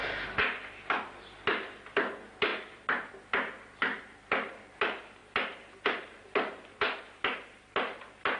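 Hammer driven down onto wooden blocks on a wooden frame: a steady run of about seventeen sharp blows, roughly two a second, each fading quickly.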